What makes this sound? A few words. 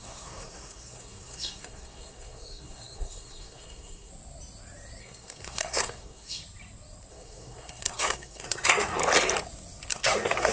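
ambience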